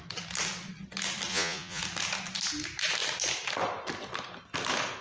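Small parts being handled in a clear plastic compartment box: a quick, irregular run of plastic taps and clicks with rustling.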